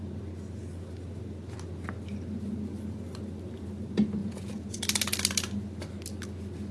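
A paint marker being shaken, its mixing ball rattling in a quick run of clicks for under a second, just after a single knock, over a low room hum.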